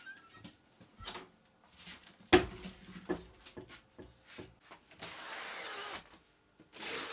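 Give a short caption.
Someone moving about and handling things in a small wooden room.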